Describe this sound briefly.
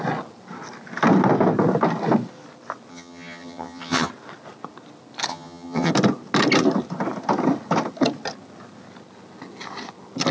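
Hands working the metal hasp latch and small hinged door of a plywood pigeon box: bouts of clicks, knocks and scraping with short quiet gaps between.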